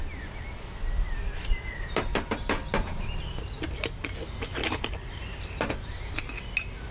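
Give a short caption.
Clicks, knocks and clinks of coffee gear being handled: a metal moka pot, an enamel mug and a jar set down and moved about, in short clusters. Birds chirp lightly in the background.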